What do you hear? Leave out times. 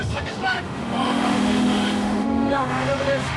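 Chevrolet Camaro driven hard: the engine revving up and down and the tyres squealing, with a man shouting and screaming in panic over it.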